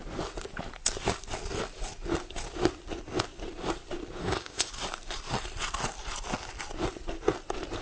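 Close-miked chewing of a crumb-coated sponge cake: steady moist mouth sounds with many small irregular crackles and clicks.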